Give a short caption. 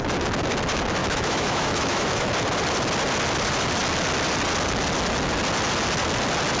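Wind buffeting a phone's microphone in a moving car, a loud, steady rushing that nearly overloads the recording, with road noise underneath.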